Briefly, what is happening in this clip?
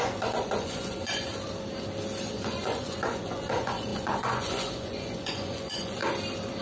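Metal spoon tapping and scraping against a bowl while scooping and spreading a thick cream and condensed-milk mixture. The taps come irregularly throughout, several in quick clusters.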